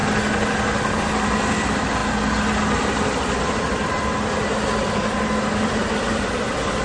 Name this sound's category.
Sound effects > Other mechanisms, engines, machines